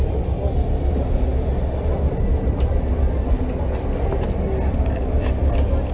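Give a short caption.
Steady low rumble of wind and motion on a catamaran under way at sea, buffeting the microphone.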